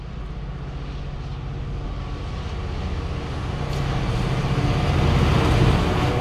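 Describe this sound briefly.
A Class 66 diesel-electric locomotive, with a two-stroke EMD V12 engine, approaches and passes close beneath.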